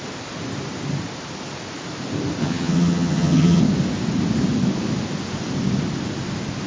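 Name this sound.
thunder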